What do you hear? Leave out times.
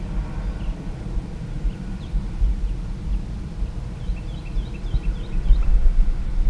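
Outdoor ambience.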